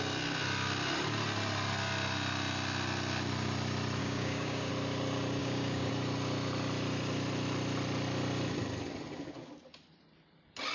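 Motorcycle engine idling with a noisy exhaust, then shut off about eight and a half seconds in. A short loud noise follows near the end. The owner traces the exhaust noise to a worn rubber exhaust-mount spacer that lets the exhaust cover knock against the pipe.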